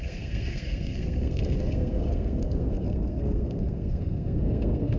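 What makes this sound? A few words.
boat engine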